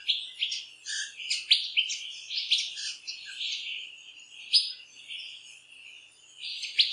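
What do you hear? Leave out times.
A chorus of rainforest birds chirping and whistling, many short high calls overlapping in quick succession without a break.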